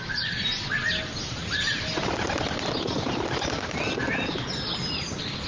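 Birds chirping in short calls, with a flock's wings flapping in two quick flurries, about two and a half and three and a half seconds in.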